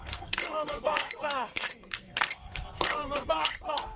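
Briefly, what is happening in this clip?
Aboriginal ceremonial chanting: several men's voices singing together in falling, sliding lines over a fast, steady beat of sharp clicks.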